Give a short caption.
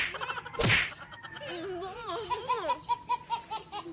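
Domestic fowl calling loudly several times, with crowing-like calls.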